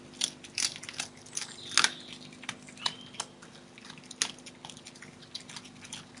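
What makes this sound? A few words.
fox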